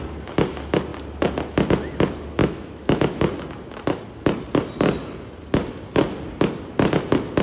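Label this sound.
fireworks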